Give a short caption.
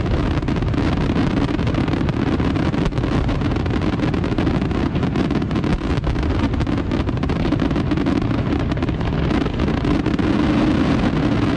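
Aerial fireworks shells bursting in a dense barrage, so fast that the reports merge into a continuous rumbling roar: the display's closing barrage.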